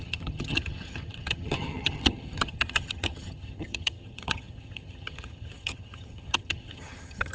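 Low-profile baitcasting reel being cranked while bringing in a fish on a kayak, with irregular sharp clicks and ticks over a low rumble of wind and water.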